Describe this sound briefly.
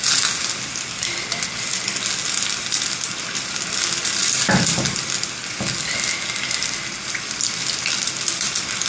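Konda kavum batter deep-frying in hot oil in a small pan: a steady sizzle and crackle. A few sharp knocks of a utensil against the pan.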